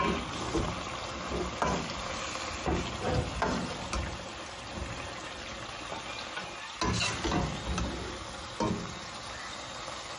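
Chicken juices sizzling in a stainless steel pot, with several sharp knocks and scrapes of a metal slotted spatula against the pot as the chicken leg quarters are lifted out. The knocks come a few seconds apart, with a quick cluster of them about two-thirds of the way through.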